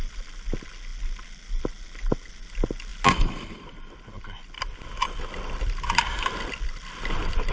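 A single rifle shot about three seconds in: a follow-up shot at a wounded Cape buffalo bull. Around it are a few light knocks and a low wind rumble.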